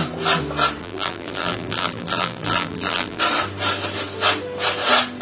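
Block of hard cheese grated on a metal box grater: rhythmic rasping strokes, about three a second.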